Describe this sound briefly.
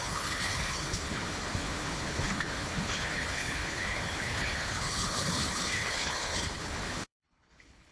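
Rotary milking parlour machinery running: a dense, steady hiss of air and water.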